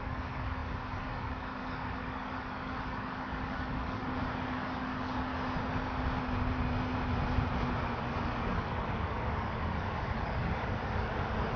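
Rába-Steiger 250 articulated tractor's diesel engine working steadily under load, pulling a subsoiler through the ground. It grows louder as the tractor approaches, its drone sags slightly in pitch about halfway through, and it begins to fade near the end.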